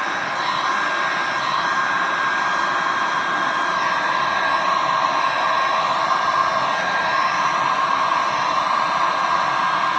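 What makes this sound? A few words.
heat gun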